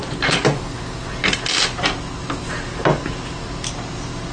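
Small hard plastic-and-metal clicks and a short rattle from the internal assembly of a BT TM7 paintball marker being handled and fitted together by hand: a few separate clicks, a brief scrape about one and a half seconds in, and a sharp click about three seconds in.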